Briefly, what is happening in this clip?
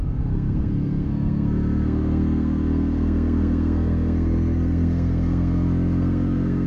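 Mercury F5 M 5 hp single-cylinder four-stroke outboard motor being opened up to push a small inflatable boat away.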